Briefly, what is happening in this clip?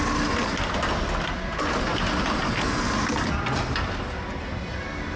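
Large commercial sectional garage door opening under a gear-head side-mount operator: a steady mechanical running noise from the door travelling in its tracks.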